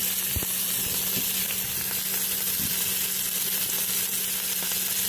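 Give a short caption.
Bone-in steaks sizzling steadily in hot oil in a frying pan.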